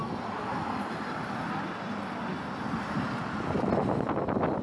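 Road traffic noise: a steady rush of passing cars that swells louder near the end, then drops away.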